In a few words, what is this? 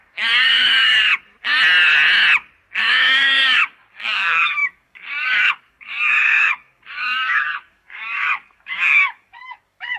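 monkey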